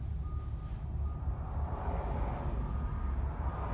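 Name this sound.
backup alarm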